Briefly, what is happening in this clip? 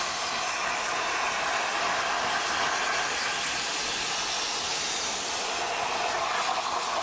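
Plasma torch of a portable CNC cutting machine cutting steel plate: a loud, steady hiss of the arc.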